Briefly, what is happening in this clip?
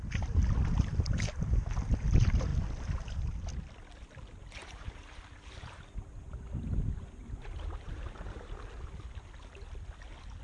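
Kayak paddling on calm water: irregular paddle strokes splashing and water dripping off the blade close to the boat.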